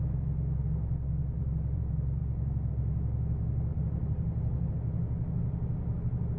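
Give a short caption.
Heavy truck's engine and tyre noise heard from inside the cab while cruising on the highway: a steady low drone.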